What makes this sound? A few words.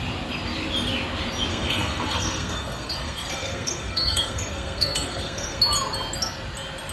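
wind chime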